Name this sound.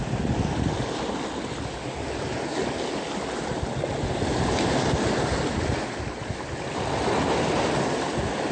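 ocean waves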